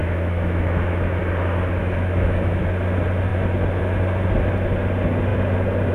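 Motorcycle running steadily while riding along a road, its engine a constant low hum under an even rush of wind and road noise.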